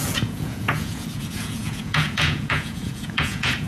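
Chalk writing on a blackboard: a string of short scratchy strokes and taps, several of them in quick succession in the second half.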